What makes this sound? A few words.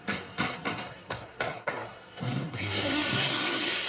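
router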